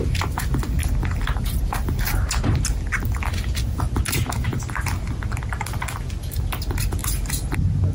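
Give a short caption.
Young kitten suckling milk from a feeding syringe, its mouth making many small wet clicks and smacks.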